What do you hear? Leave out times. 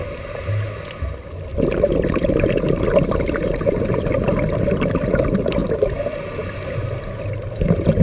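Scuba diver breathing through a regulator underwater.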